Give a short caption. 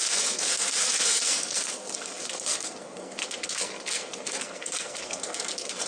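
Clear plastic bag crinkling as it is handled and pulled off a clock radio, with many small sharp crackles.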